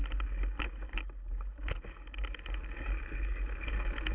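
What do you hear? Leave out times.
Giant Stance 1 mountain bike ridden fast over a rooty, rocky dirt trail, heard from a camera mounted on the bike: constant wind rumble on the microphone with dense, irregular rattles and knocks as the front wheel and Fox fork take the bumps.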